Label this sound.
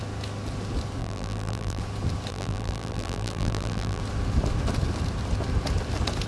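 engine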